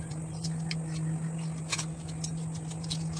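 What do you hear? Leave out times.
Hard-boiled eggshells crackling and clicking as they are peeled by hand, with a few sharper cracks. A steady low hum runs underneath.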